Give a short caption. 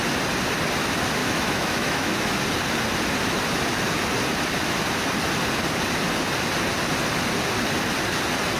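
Brooks Falls: river water pouring over the falls and through the rapids, a steady, unbroken rush.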